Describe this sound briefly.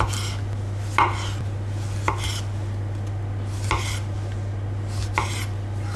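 Food-prep cutting sounds.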